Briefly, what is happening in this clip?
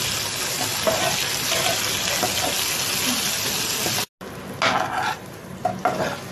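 Hard-boiled eggs frying in spiced oil in a pan, sizzling steadily.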